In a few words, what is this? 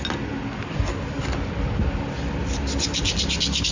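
brake pad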